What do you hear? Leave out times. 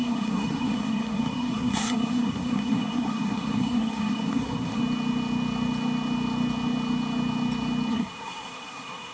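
Shapeoko 3 stepper motors driving an axis slowly during a touch-probe move.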